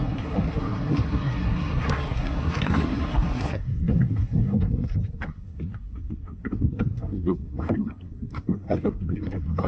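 Water lapping and splashing against a kayak hull, with wind on the microphone for the first few seconds. About four seconds in the sound changes abruptly to a quieter bed of small irregular splashes, drips and knocks against the boat.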